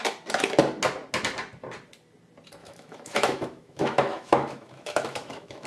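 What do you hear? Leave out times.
Stiff clear plastic packaging being cut with scissors and pulled apart, crinkling and crackling irregularly, with a few short pauses.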